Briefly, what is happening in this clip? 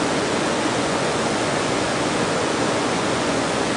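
Creek waterfall cascading over rock ledges: a steady, even rush of falling water.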